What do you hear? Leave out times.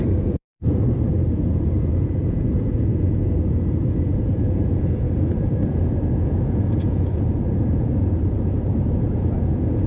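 Steady cabin drone of an Airbus A321-211 in cruise, heard inside the cabin at a window seat.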